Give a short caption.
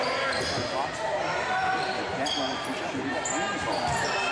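Basketball game in a gymnasium: a ball being dribbled on the hardwood court, with overlapping voices from spectators and players throughout.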